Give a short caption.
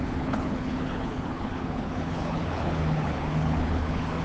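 City street traffic: motor vehicle engines running close by over a steady low hum.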